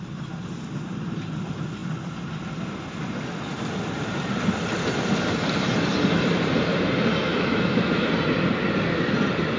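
Prussian branch-line steam train, led by locomotive 7348 "Kattowitz", approaching and passing close by, growing steadily louder as the engine goes past; then its vintage coaches rolling by with wheels clattering on the rails.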